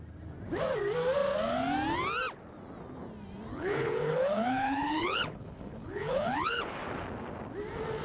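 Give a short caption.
Brushless motors and props of a 5-inch FPV quadcopter (XING X2207 motors on a 5S battery) whining, the pitch rising and falling sharply again and again with throttle punches and dives.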